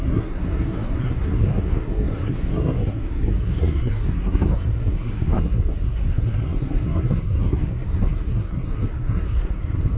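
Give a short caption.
Wind rumbling on the microphone of a camera on a moving bicycle, steady and low, with scattered light clicks.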